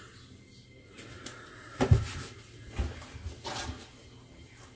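A few short scraping strokes of a Gold Monkey 777 straight razor through lathered stubble, with a soft knock about two seconds in.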